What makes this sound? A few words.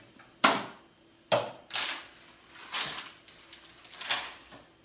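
objects on table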